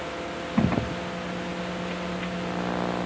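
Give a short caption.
Steady electrical hum with hiss on an old videotape sound track.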